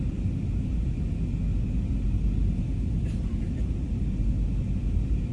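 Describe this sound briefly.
Steady cabin noise of a jet airliner in flight, heard from inside the passenger cabin: a constant low rumble of engines and airflow.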